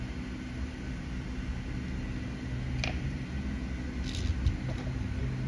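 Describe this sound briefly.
A small fan running with a steady whir and low hum.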